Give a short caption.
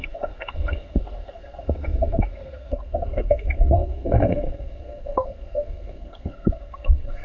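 Muffled underwater sound picked up through a submerged camera.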